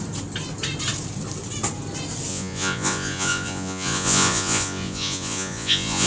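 Caged Java sparrows fluttering their wings and scrabbling against the wire, with light rustles and clicks throughout and a few short chirps.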